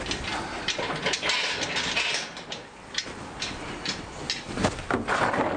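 Irregular metallic clanks and rattles from handling an engine hoist and its lifting chain, with a quieter stretch a little past the middle.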